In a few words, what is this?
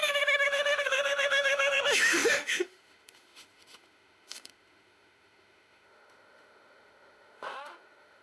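fart sound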